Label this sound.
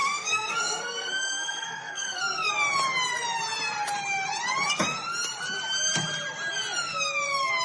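police siren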